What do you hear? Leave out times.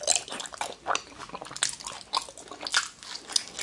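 A person biting and chewing slices of raw tuna, with many short, sharp mouth clicks throughout.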